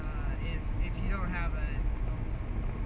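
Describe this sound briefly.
Steady low rumble of a car's road and engine noise, heard from inside the cabin while it drives.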